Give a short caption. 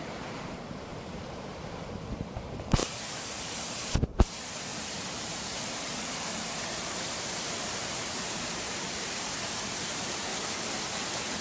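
Spring water rushing and splashing as it gushes from under a rock and pours from a wooden spout into a pool, a steady rush that grows gradually louder.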